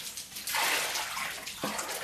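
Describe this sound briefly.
Water splashing and trickling.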